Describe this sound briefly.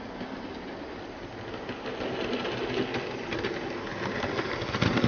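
Hornby J36 OO gauge model steam locomotive and tender running on DC with no sound decoder, so only its motor and wheels are heard rattling over the track.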